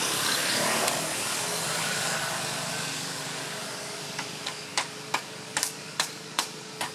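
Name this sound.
engine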